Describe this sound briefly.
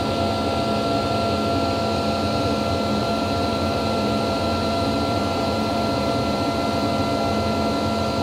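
Table saw and shop dust collector running together with a steady whine and hum.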